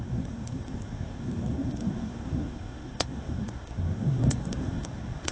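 Wood fire crackling in an open-door wood stove: scattered sharp pops and snaps over a low rumble of burning flames, with two louder pops, one about halfway and one near the end.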